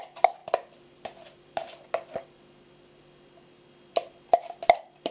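Kitchen knife striking a cutting board: three quick runs of sharp clacks, with a pause of about two seconds before the last run.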